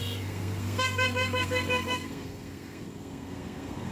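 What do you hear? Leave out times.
Road traffic going by.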